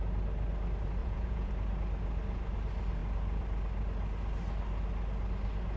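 Scania R truck's diesel engine idling steadily with a deep, even rumble.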